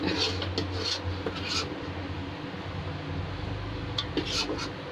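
Steel spoon scraping and pressing mawa barfi mixture across a ghee-greased steel tray, spreading it flat to set: short scrapes of metal on metal, a few in the first two seconds and again about four seconds in.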